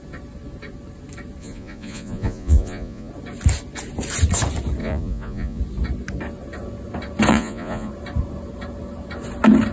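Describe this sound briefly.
Kittens playing in and around a cardboard box: irregular taps, scratches and rustles of paws and claws on cardboard.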